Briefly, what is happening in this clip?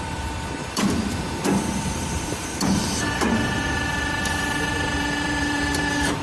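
Hydraulic cutting/press unit of a metal-forming machine being cycled by hand.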